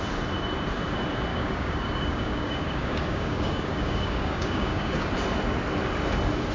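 Store escalator running: a steady mechanical rumble, with a faint high steady whine through the first half.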